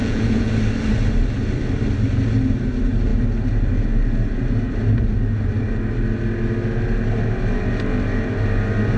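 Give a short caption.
Scion FR-S's 2.0-litre flat-four engine heard from inside the cabin at speed on a race track, its note rising and falling slowly with the throttle over a steady drone of road and wind noise.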